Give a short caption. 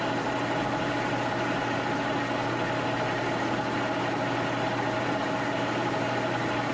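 1942 Brown & Sharpe No. 2 heavy milling machine running steadily while drilling a hole: a constant motor and gear hum with several steady tones.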